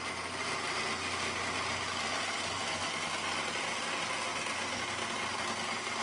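Countertop blender motor running steadily at one speed, churning a thick milky smoothie mix. The top of the mix is not turning over.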